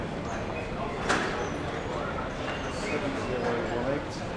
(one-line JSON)
{"title": "Tube station, Bond Street, Londres, Royaume-Uni - Bond Street", "date": "2016-03-16 10:51:00", "description": "Inside the tube station, zoom H6", "latitude": "51.51", "longitude": "-0.15", "altitude": "32", "timezone": "Europe/London"}